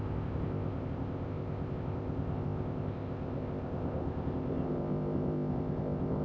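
Steady low machine hum under an even rushing background noise that slowly grows louder.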